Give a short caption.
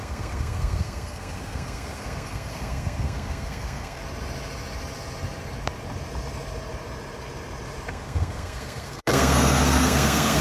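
Diesel engine of a Labrie Expert 2000 side-loading garbage truck running steadily at idle.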